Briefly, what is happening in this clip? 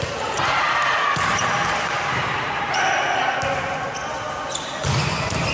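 Volleyball rally in a large gym: the ball is struck again and again in sharp smacks from passes, sets and hits, while players' shouted calls ring out throughout.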